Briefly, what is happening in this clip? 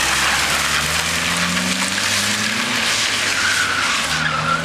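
Loud squeal of car tyres in one long skid on asphalt, with the engine revving underneath, as a car slides around.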